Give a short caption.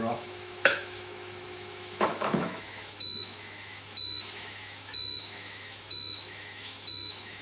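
Food sizzling in a frying pan on an induction hob, with a few sharp knocks of utensils.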